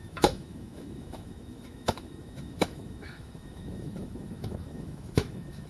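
Spade chopping into woodland soil: four sharp strikes spread unevenly over a few seconds, with a few fainter scrapes and clicks between them.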